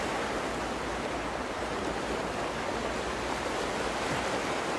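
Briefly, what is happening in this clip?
Steady rush of wind and choppy sea water, with a low rumble of wind on the microphone.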